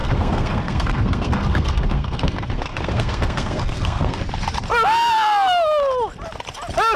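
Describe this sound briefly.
Horse galloping on a dry dirt track, hoofbeats under heavy wind rumble on the rider's head-mounted camera microphone.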